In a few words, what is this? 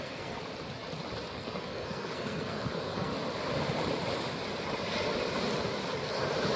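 sea waves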